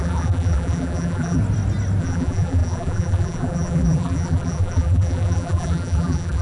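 A cricket chirping steadily, about four high chirps a second, over a crowd's background chatter and a low steady hum.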